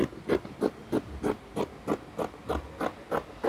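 Dressmaking scissors cutting along a line through brown pattern paper in a steady series of snips, about three a second.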